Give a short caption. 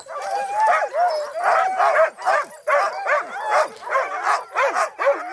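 A yard of chained sled huskies barking and yipping together, many dogs calling over one another in a dense chorus without a pause.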